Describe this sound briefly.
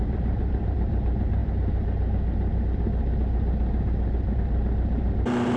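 Single-engine light aircraft's piston engine idling steadily, heard inside the cockpit.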